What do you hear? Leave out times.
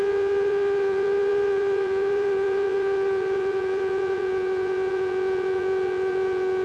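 Piper Sport's Rotax 912 engine and propeller droning steadily in the cockpit, with the pitch sinking slightly as power comes back on the approach.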